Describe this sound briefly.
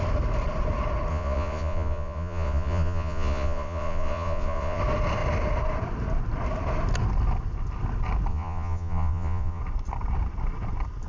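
A 150 hp outboard motor running with the boat under way, with wind buffeting the microphone and water rushing past the hull.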